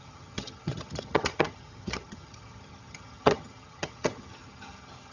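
Light clicks and taps of eyeglass frames being handled, about a dozen irregular ones over a few seconds, the loudest near the end.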